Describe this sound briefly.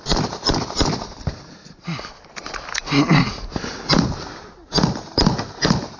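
Smith & Wesson M&P pistol with a red-dot sight fired in quick strings of shots, dozens in all.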